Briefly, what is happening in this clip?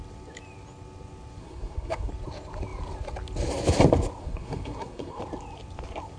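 Bushveld ambience.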